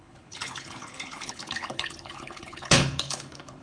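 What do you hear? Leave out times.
A billhook knife chopping into the tops of tender green coconuts in sharp strikes, a few at a time, alternating with coconut water pouring in a stream into a steel pot.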